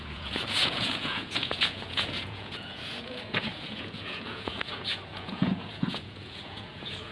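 Labrador retriever tugging and shaking a cloth in a game of tug-of-war: fabric rustling and scuffling with many short scrapes and knocks, and a couple of short low play growls about five seconds in.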